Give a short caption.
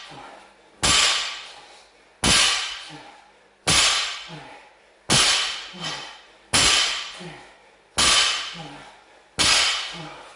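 A 60 kg barbell loaded with rubber bumper plates striking the floor mat at the bottom of each deadlift rep.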